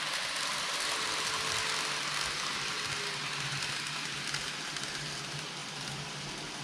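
N-gauge model trains running on the layout track: a steady rolling hiss of small metal wheels on rail, with a faint low motor hum, slowly getting quieter.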